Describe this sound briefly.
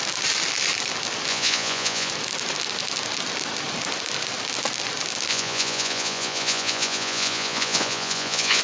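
Thick steak sizzling on a hot iron griddle plate over a wood fire, with scattered crackles.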